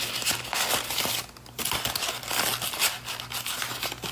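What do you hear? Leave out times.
Paper rustling and crinkling in irregular fits and starts as a paper fortune teller is folded and pushed into shape by hand.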